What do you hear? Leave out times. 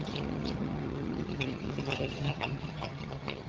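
A man chewing spicy chicken-innards adobo with rice, making wet smacking and clicking sounds of lips and tongue.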